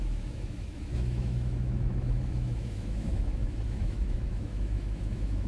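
Car cabin noise while driving a wet road in heavy rain: a steady low engine hum under an even hiss of tyres and rain.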